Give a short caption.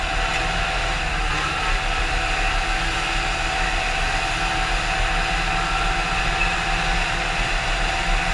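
John Deere 6110 tractor's four-cylinder diesel engine and drivetrain running steadily, heard from inside the cab, with a constant low drone and steady whining tones over it.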